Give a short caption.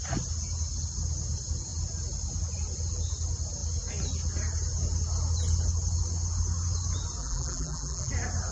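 Steady, continuous high-pitched chorus of insects such as crickets, over a low steady rumble.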